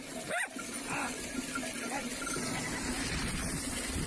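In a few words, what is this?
dog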